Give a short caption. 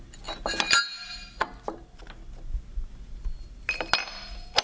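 Steel spacer shims clinking and knocking against the steel shoes of a hydraulic exhaust bender as they are set in place: a handful of sharp metal clinks, each with a brief ring.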